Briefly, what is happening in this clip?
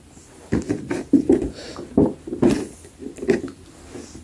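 Fingernails scratching and picking at tape seals on a cardboard figure box, with irregular small clicks, scrapes and rustles as the box is handled.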